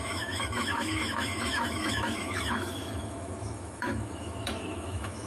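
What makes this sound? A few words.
teaspoon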